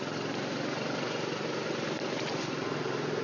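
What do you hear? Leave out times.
A steady engine drone that grows gradually louder.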